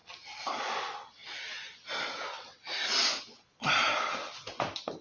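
A man breathing hard through a set of burpees: about five heavy, noisy breaths, roughly one a second, with a few short knocks near the end.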